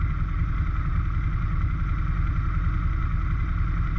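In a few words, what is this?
motorcycle engine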